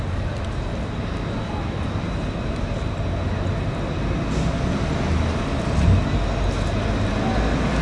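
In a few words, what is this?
street traffic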